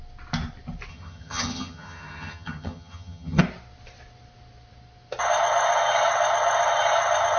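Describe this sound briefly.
Light clicks and knocks of a plastic toy bulldozer being handled.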